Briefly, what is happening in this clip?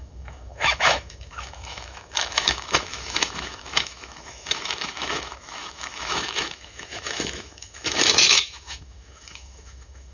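Intermittent rustling, crinkling and tearing noises of material being handled, with a few clicks.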